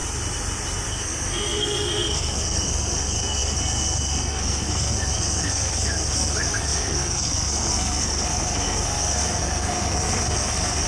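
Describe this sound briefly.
Motorcycle engine idling with a low, steady rumble, under a steady high-pitched drone.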